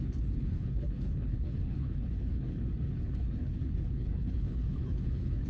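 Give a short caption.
Jet airliner cabin noise: a steady, loud, low rumble of engines and airflow heard from inside the cabin during the descent.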